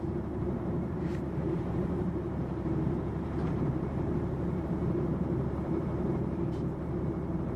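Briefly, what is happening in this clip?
Mitsubishi Fuso PA-MK25FJ city bus's diesel engine and running noise.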